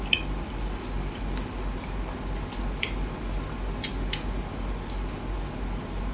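Bare fingers picking apart a fried whole fish on a steel plate: soft wet squishing with a few sharp clicks, over a steady low hum.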